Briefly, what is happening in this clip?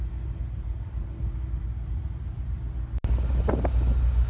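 Wind buffeting the microphone over a steady low rumble from the ferry's engines, heard on the open deck.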